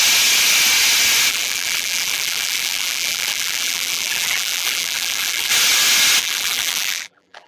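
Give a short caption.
Hammer drill with a 4-inch core bit boring into a concrete curb, running steadily.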